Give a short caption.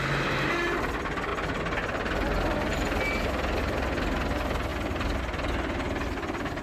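IMT 577 DV tractor's diesel engine running steadily under load as it pulls a three-shank subsoiler deep through the ground. It grows louder as the tractor comes closer.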